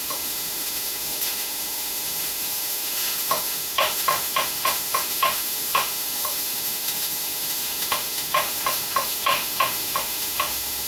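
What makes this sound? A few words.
knife chopping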